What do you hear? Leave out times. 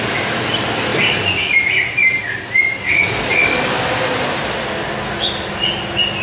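Small birds chirping and twittering again and again, over a low steady hum of the Toyota Land Cruiser's engine idling as it warms up.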